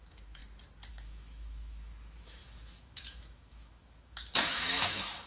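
Starter motor of a 998cc classic Mini A-series engine cranking once, for about a second, about four seconds in, without the engine catching. It is preceded by faint clicks as jump-lead clamps and a screwdriver touch the starter terminals.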